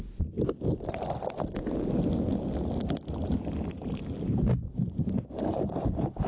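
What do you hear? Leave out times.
Slime squeezed, stretched and pressed by hand directly onto a microphone's grille: close, wet squelching with irregular sticky pops, and a deep, muffled rumble where the slime covers the microphone.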